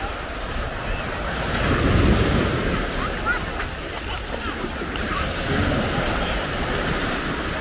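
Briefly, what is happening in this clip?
Small sea waves breaking over a low rock shelf and washing up a pebbly beach.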